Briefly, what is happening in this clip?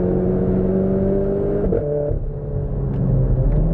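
Renault Clio 4 RS's turbocharged four-cylinder engine pulling hard, its revs climbing steadily.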